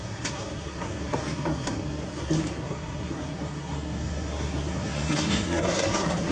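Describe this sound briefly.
CAT 305E2 mini excavator's diesel engine running steadily under hydraulic load while its bucket digs and scrapes through broken concrete and brick rubble.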